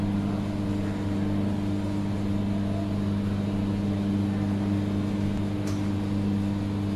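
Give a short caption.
Electric motor of a stainless-steel sugarcane juice machine running with a steady hum.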